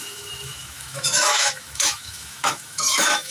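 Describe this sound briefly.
Slotted metal spatula scraping and stirring thick masala paste in an iron kadhai as the spices fry.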